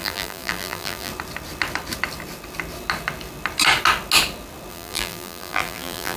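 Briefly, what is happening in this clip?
Scattered clicks, taps and scrapes of a Gamo Shadow 1000 air rifle and a screwdriver being handled on a wooden table during reassembly.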